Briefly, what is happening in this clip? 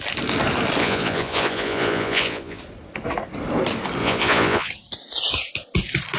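Small plastic bags of diamond painting drills crinkling and rustling as they are handled, with many small clicks.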